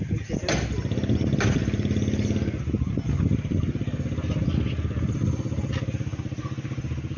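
A small engine running steadily at idle, with two sharp knocks about a second apart near the start as heavy speaker cabinets are handled.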